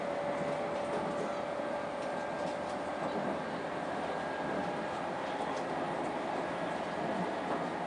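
Interior running noise of the Fruitia Fukushima, a converted 719-series electric multiple unit, travelling at steady speed: a continuous rumble of wheels on rail with a faint steady whine over it.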